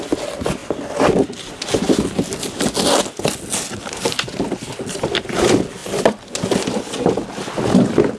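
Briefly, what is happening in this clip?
Fire in a metal burn drum crackling and popping irregularly as it burns cardboard and paper rubbish, with crinkling.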